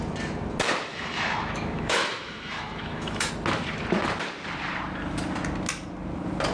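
A shotgun fired twice at clay targets, the two shots about a second and a quarter apart, followed by a few lighter clicks and knocks.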